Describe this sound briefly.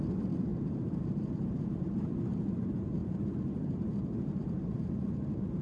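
Boeing 737-200's Pratt & Whitney JT8D-9A engines in reverse thrust during the landing rollout, heard inside the cabin behind the wing.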